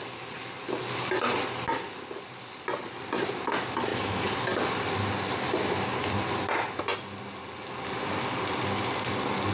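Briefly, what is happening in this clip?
Sliced onions and tomatoes sizzling as they fry in oil in a metal kadai.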